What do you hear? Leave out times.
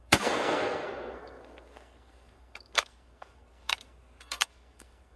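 Metallic clicks and rattles of 6.5x55 cartridges being loaded into a Krag-Jørgensen carbine.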